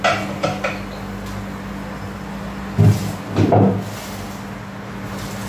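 A metal pressure cooker lid set down with a few light clinks, then two loud knocks of a plate against the pot as chopped onion is tipped into the pressure cooker. A steady low hum runs underneath.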